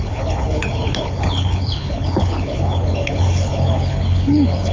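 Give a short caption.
Chickens clucking on and off throughout, with a few sharp clinks of a metal spoon on a ceramic plate.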